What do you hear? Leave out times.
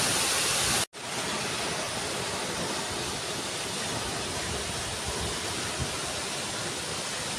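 Waterfall pouring into a pool: a steady hiss of rushing, splashing water.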